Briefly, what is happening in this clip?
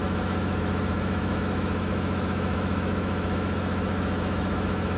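A river boat's inboard engine running steadily underway: a constant low drone that holds the same pitch and level throughout.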